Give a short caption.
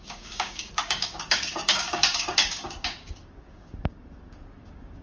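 Metal clicking and clinking from a small bottle-jack hydraulic bench press being worked by hand: two bursts of rapid clicking.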